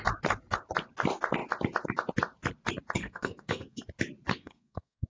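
Applause from several video-call participants clapping into their own unmuted microphones. It is dense at first and thins to a few scattered last claps about five seconds in.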